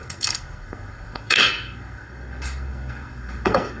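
Handling noises from working inside an opened laptop: a few short clicks and knocks of small parts and a screwdriver, the loudest about one and a half seconds in and a small cluster near the end.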